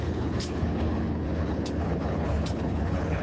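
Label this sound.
freight train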